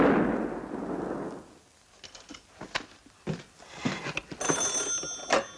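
A sudden loud blast rumble that dies away over about a second and a half: a mine blast set off without the agreed warning signal. A few knocks follow, then a telephone bell rings for about a second near the end.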